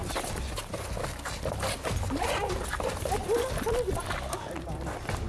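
A scuffle: voices shouting in short bursts over hurried footsteps and scattered knocks as people grab at each other and move off.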